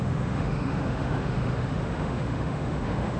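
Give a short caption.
Steady low rumble of background noise with a faint hum, even throughout.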